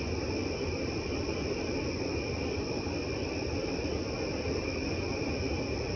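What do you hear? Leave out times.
A steady chorus of night insects, a constant high trilling, over a continuous low rumble.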